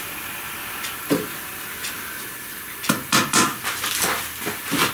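Upholsterer's tack hammer (ramponneau) driving upholstery tacks through burlap into the seat frame: a single tap about a second in, then a quick run of sharp taps and a few lighter ones from about three seconds in.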